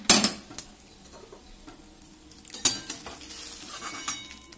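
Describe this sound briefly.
Metal spatula scraping and knocking against a metal kadai as a rolled egg omelette is cut into pieces in it, over a light sizzle of frying.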